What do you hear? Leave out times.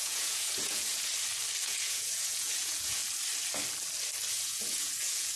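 Shredded chicken filling sizzling in a nonstick frying pan as a wooden spatula stirs it, with a steady hiss and a few short scrapes of the spatula against the pan.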